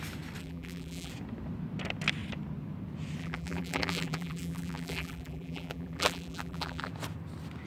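Handling noise of a paper notebook and the recording phone: scattered rustles, light scrapes and clicks. Underneath is a steady low drone from a helicopter circling in the area.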